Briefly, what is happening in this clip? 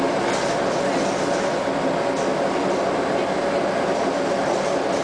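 Scania L94UB bus's DC9 diesel engine and driveline heard from inside the saloon, a steady drone as the bus cruises at constant speed, with light rattles from the interior fittings.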